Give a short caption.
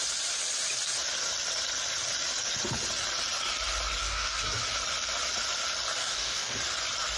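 Salt pork and salt beef frying in fat in a pan.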